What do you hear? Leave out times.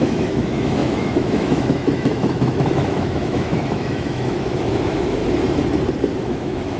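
Freight train rolling past with steady wheel clatter on the rails.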